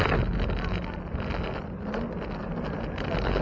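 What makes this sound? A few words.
wind noise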